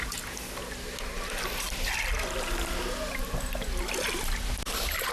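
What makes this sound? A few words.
trolling motor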